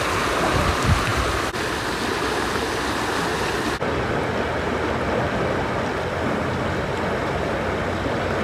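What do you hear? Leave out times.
Steady rush of water pouring through a concrete sluice gate.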